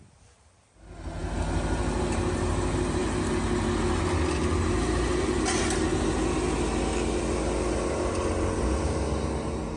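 1985 Corvette C4's tuned-port 350 V8 running steadily at low revs with a deep rumble as the car creeps forward, with a single sharp click about five and a half seconds in. The engine sound comes in about half a second in and fades near the end.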